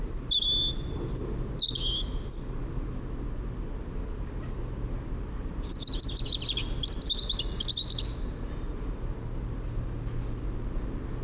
Millbank, Westminster, London, UK - A Robin in a tree.
I just acquired a parabolic reflector and wanted to try recording this Robin I hear everyday at work. It sits in the same tree without fail, every morning and evening. (and sometimes all day) Recorded into mixpre6 with Mikro-Usi